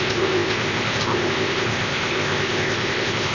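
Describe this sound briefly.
Large saltwater aquarium's water circulation running: a steady rush of moving water over a constant pump hum.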